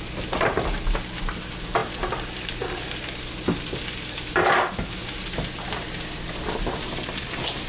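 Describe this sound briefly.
Chopped cabbage, onion and garlic sizzling steadily in hot bacon fat in a skillet, with a few short knocks scattered through.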